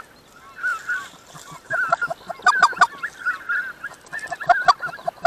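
Greater white-fronted geese calling: many short, high, yelping honks overlapping, with louder, sharper calls in quick clusters about two and a half seconds in and again near the end.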